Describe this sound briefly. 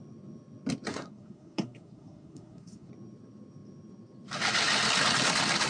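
Hand whisk beating eggs and milk into a batter in a plastic bowl: a fast, steady rattle of strokes against the bowl. It comes in two long bouts.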